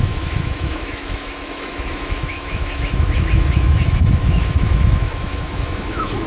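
Bush ambience: an insect chirps with short repeated notes about once every three quarters of a second, and a brief run of quick bird twitters comes about two and a half seconds in. Irregular low rumbling surges sit underneath, loudest about midway.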